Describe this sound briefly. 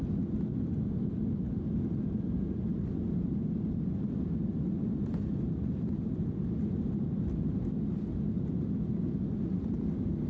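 A Boeing 737-800's CFM56 engines at takeoff power, heard inside the cabin during the takeoff roll and liftoff as a loud, steady, low noise.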